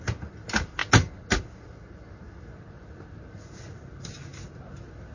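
Water drops falling from the car wash bay onto the car's roof and windshield after the rinse. A cluster of sharp, irregular taps comes about half a second in, and a few short splashes follow near the end.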